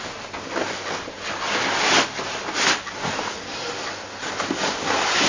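Bedclothes and a duvet rustling as a man sits up and gets out of bed, in a few swishes, the strongest about halfway through and again near the end.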